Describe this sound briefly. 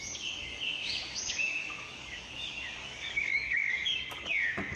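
Small birds chirping and twittering without a break, a busy chorus of quick high chirps.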